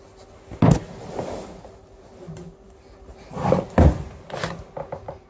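Irregular handling and bumping noises: about five sharp knocks, with softer rustling and scuffing between them, over a faint steady hum.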